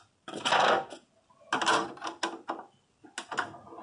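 Plastic clicks and clacks of DVDs being handled at the open disc tray of a Gradiente D-202 DVD player, one disc lifted out and another set down in the tray. A loud clack comes under a second in, followed by several lighter clicks.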